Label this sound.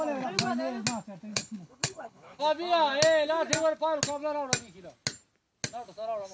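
singing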